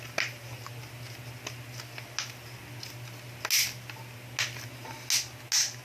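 Plastic clips on the red frame of a Vivo Y11 phone snapping into place as fingers press the display assembly and housing together. Several sharp, irregularly spaced clicks, the loudest near the start and about three and a half seconds in.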